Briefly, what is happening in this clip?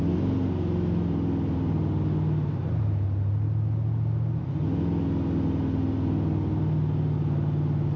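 7.0-litre LS7 V8 engine of a restomod 1967 Chevy C-10 pickup running steadily while the truck drives along, its pitch rising and falling a few times with the throttle.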